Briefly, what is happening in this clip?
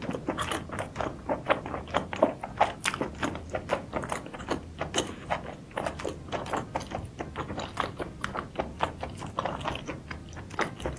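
Close-miked eating sounds of seafood being bitten and chewed, with many short, irregular clicks and crackles.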